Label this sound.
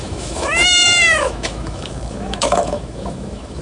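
cat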